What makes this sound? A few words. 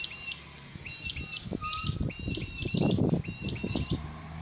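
vehicle engine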